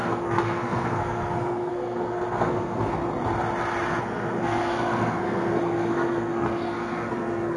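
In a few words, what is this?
vacuum cleaner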